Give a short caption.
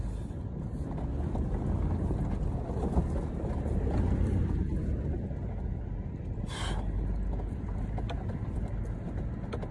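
Toyota Land Cruiser 78 series Troopy driving slowly over a rough, rocky track, heard from inside the cabin: a steady low engine drone with the rumble of the tyres on stones.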